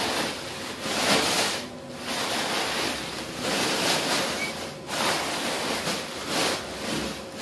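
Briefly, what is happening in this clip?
Thin plastic carrier bag being handled, rustling and crinkling unevenly, with a few sharper crackles.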